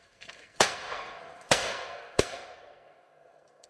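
Three shotgun shots in about a second and a half, each trailing off in a long echo.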